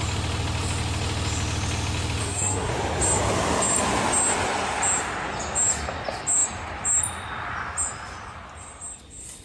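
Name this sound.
vehicle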